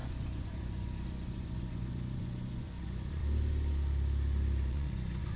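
Ford Focus ST's turbocharged 2.0-litre four-cylinder engine running at low speed through its aftermarket exhaust as the car is manoeuvred, with the engine note swelling briefly about three seconds in before settling back.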